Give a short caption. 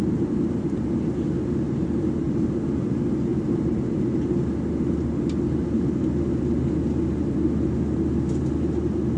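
Steady, deep engine and airflow noise inside the cabin of a Boeing 737-800 climbing after takeoff, its CFM56-7B turbofans at climb power.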